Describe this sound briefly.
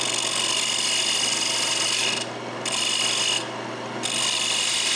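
Wood lathe running with a steady hum while a turning tool cuts the outside of a spinning rectangular mahogany bowl blank.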